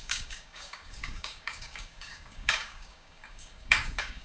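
Quick, irregular clinks and taps of steel spoons, tumblers and bowls on a table, mixed with crisp pani puri shells being cracked open by hand. A louder clatter comes about two and a half seconds in and again about three and a half seconds in.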